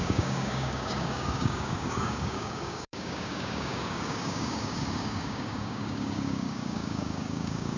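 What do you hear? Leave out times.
Street traffic.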